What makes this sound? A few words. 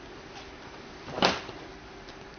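plastic bag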